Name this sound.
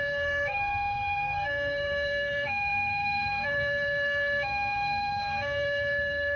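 level-crossing alarm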